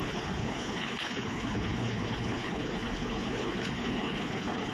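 Steady background hum of a running fan or similar machinery. Two faint clicks, about one and four seconds in, come from the laptop's display ribbon cable and motherboard being handled.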